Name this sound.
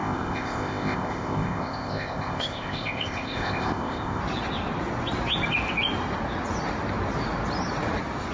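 bird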